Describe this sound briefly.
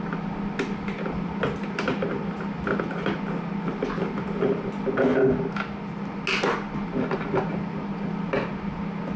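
Irregular small clicks, taps and knocks of a black plastic enclosure being handled and worked on with a small screwdriver.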